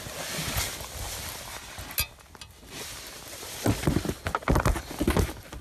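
Handling noise around a car's engine bay: low rustling, a single sharp click about two seconds in, then a quick run of knocks and clatter in the last couple of seconds.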